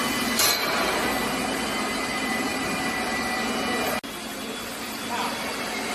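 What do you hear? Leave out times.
Automatic scaffolding seam welding machine running.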